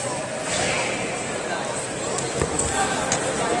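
Echoing sports-hall ambience of indistinct voices, with a few short squeaks and a thump about two and a half seconds in, typical of wrestlers' shoes and feet on the mat.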